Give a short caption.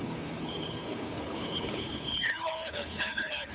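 A loud voice shouting in short, emphatic phrases over the noise of motorcycles and cars passing on the street.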